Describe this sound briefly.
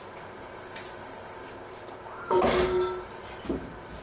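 Ball of dough put into a stainless steel mixing bowl and the bowl knocked against a wooden worktop.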